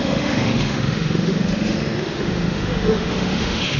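Small motorcycle engines running steadily as motorcycles ride past close by.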